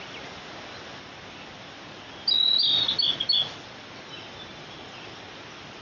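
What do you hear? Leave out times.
Male blue-and-white flycatcher (sulingan laut) singing.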